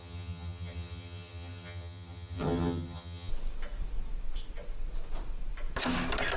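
Wall clock ticking in a quiet room over a low hum. A loud knock lands about two and a half seconds in, and another loud sharp sound comes near the end.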